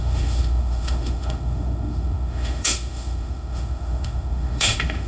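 Two sharp metallic clicks about two seconds apart, with a few fainter ticks, as vise grip locking pliers are clamped onto a brake pad and caliper, over a low steady hum.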